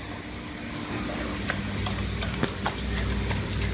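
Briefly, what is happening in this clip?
Crickets chirping steadily in a faint high-pitched drone.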